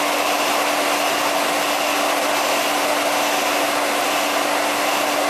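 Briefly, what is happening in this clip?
Handheld hair dryer blowing hot air, a steady rushing noise with a constant motor hum.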